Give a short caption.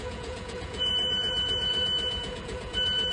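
Door-closing warning on a South Western Railway suburban electric multiple unit standing at the platform: three long, evenly spaced beeps over the train's steady hum, the doors about to close before departure.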